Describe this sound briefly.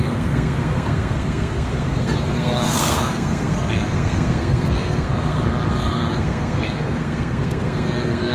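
Steady engine and road noise inside a moving car's cabin, heaviest in the low end.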